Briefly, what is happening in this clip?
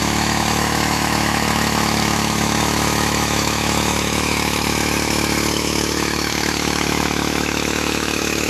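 Mitsubishi-engined walk-behind rotary tiller running steadily as it tills garden soil. The engine note shifts slightly in pitch a few times as the load changes.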